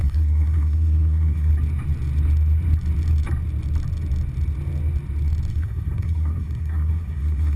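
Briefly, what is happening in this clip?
Low, steady rumble of an off-road vehicle driving slowly along a rutted dirt trail, heard from on board.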